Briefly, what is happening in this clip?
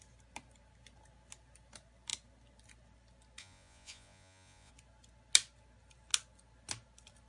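Plastic clips of a Samsung Galaxy A21s snapping into place as the phone is squeezed together around its edges. About a dozen sharp clicks come at irregular intervals.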